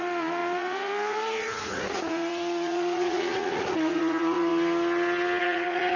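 Superbikes, a Kawasaki Ninja H2 against a BMW S1000RR, at full throttle down a drag strip. Their engines run at high revs, the pitch creeping up in each gear and dropping at each upshift, about four shifts in the span.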